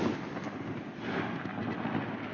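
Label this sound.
fireworks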